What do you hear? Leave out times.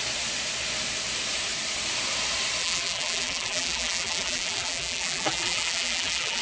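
Raw ground-beef smashburger patties sizzling steadily on the hot griddle plate of a Ninja Foodi Smart XL Pro Grill and Griddle. One patty is being pressed flat with a silicone spatula.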